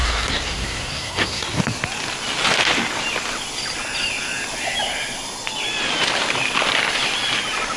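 Forest birds chirping and trilling, one with a quick rapid trill near the end, over a steady outdoor background. In the first three seconds a few sharp knocks and a short rustle of leaves and branches being brushed by hand.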